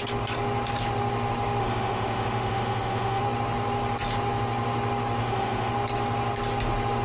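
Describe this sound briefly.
Metal spatula clanking and scraping against a carbon-steel wok as noodles, vegetables and beef are stir-fried.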